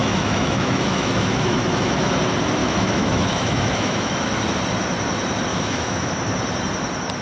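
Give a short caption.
DE10 diesel locomotive's V12 DML61ZB engine running as the locomotive pulls away, growing steadily fainter.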